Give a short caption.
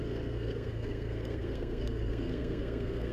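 Small Honda scooter engine running steadily while being ridden.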